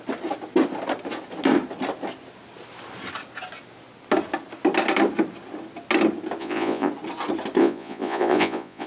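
Plastic hull panels of a large toy vehicle being handled and snapped into place: a run of clicks, knocks and scraping, with sharp clicks about a half, one and a half and seven and a half seconds in and a short lull in between.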